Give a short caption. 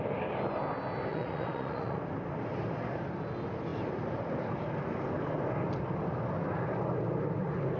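A formation of BAE Hawk T1 jet trainers flying overhead after takeoff, their jet engines making a steady, loud rushing noise.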